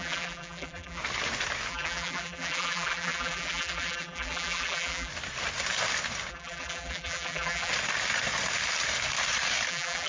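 Dry cornstalks and leaves crackling and rustling as a person pushes through a field of dried standing corn, in irregular swells.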